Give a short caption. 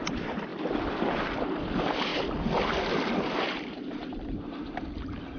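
Legs wading through shallow marsh water, sloshing and splashing steadily.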